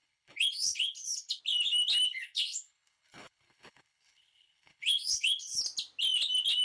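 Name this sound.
thrush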